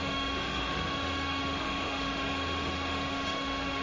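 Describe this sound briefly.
Section roll-bending machine running as its powered rolls curl a flat steel strip into a spiral: a steady drone of motor and gearing, a low rumble with several constant whining tones above it.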